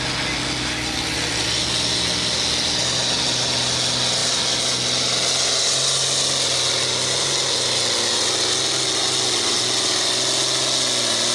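John Deere 4020 hot stock pulling tractor's diesel engine running flat out under full load while pulling the sled. Its pitch sags slightly toward the end, then drops off suddenly near the end as the throttle is shut at the end of the pull.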